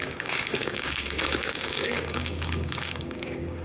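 Foil booster-pack wrappers crinkling as they are handled, a faint dense crackle that thins out toward the end.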